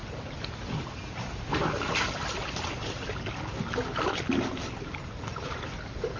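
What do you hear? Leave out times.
Water buffaloes moving through a muddy pond.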